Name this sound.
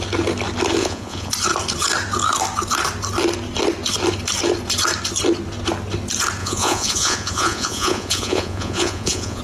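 ice chewing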